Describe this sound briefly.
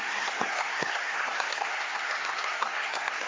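Audience applauding.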